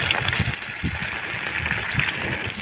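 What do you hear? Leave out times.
Masala-coated fish pieces deep-frying in hot oil in a kadai.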